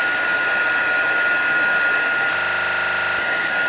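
Craft heat tool (embossing heat gun) running steadily, blowing hot air with a steady high whine from its fan motor, drying damp water-based marker ink on watercolour paper.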